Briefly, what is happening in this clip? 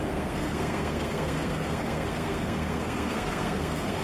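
Wind buffeting the microphone over water washing against a breakwater, with a steady low rumble underneath.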